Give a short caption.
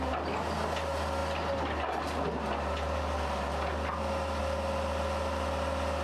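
Hitachi EX100M-3 hydraulic excavator's diesel engine running steadily while the boom, arm and bucket are worked, with frequent short knocks and clicks.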